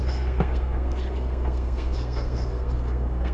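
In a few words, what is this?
bird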